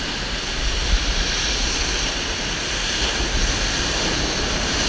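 Ocean surf washing steadily up a sandy beach, with wind rumbling on the microphone.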